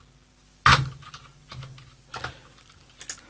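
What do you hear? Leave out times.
A few computer keyboard keystrokes.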